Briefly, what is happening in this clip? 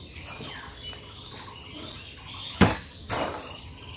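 Birds chirping all through, mixed with chickens clucking and a rooster crowing.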